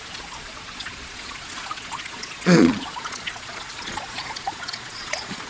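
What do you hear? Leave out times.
Shallow creek water trickling over stones: a steady faint rush with scattered small ticks and splashes.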